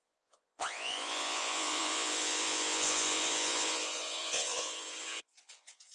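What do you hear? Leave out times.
Electric mixer beating eggs and sugar for cake batter.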